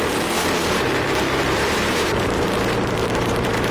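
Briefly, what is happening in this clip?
Motorcycle riding along, engine running steadily at cruising pace, with heavy wind noise on the microphone.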